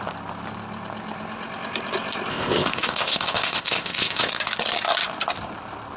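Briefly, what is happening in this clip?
A car engine idling and its tyre rolling slowly on gravel, with several loud bursts of cracking and crunching as the tyre crushes plastic objects such as a corded desk telephone and a computer keyboard.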